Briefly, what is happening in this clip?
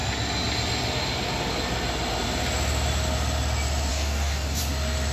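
Diesel-electric locomotive hauling a passenger train slowly past, its engine throbbing deeply and growing louder as it draws alongside, with a thin high squeal from the wheels.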